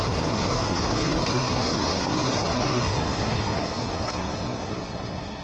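Container wagons of a freight train rolling past on the rails: a loud steady rumble of steel wheels that fades away over the last few seconds as the end of the train passes.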